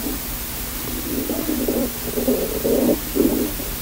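A man's low, muffled, wordless vocalizing in broken stretches, starting about a second in and stopping just before the end, over a faint steady hum.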